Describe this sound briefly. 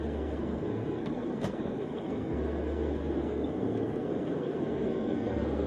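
Motor-driven multi-skewer rotisserie running steadily over a charcoal kettle grill, a constant mechanical whirr with a few faint clicks.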